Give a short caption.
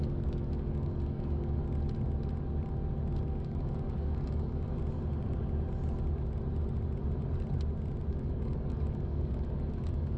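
Steady cabin drone inside a Mitsubishi Fuso Aero Ace coach cruising on an expressway: a low engine and road rumble with a few steady hums layered over it.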